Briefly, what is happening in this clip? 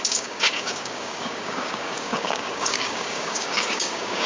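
Small Pomeranian moving about on a wooden parquet floor: scattered light clicks and taps of its claws on the wood.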